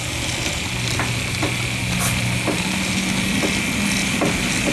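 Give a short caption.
The small electric motor of an N scale Atlas CN GP40 model locomotive running, giving a faint steady hum with a thin high whine over it, and light irregular clicks as the wheels roll over the track.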